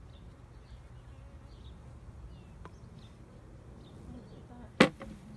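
Honeybees buzzing around an open nucleus box, with faint bird chirps. A sharp, loud knock comes about five seconds in as the hive frames are handled.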